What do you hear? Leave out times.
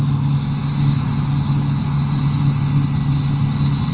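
Steady engine drone, a low hum with a faint high whine above it, holding even throughout.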